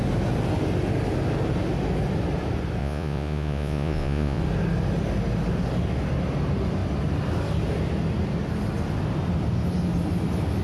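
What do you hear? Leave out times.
Steady roadside traffic of motorcycles and cars passing close by, a continuous mix of engines and tyre noise.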